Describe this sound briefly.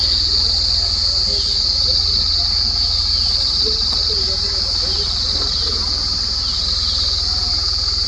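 Insect chorus: a steady, high-pitched drone, with a low rumble beneath.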